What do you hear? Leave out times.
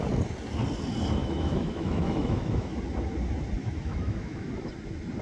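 Diesel-electric locomotive of the SRT's QSY class running as it hauls a passenger train slowly toward the listener.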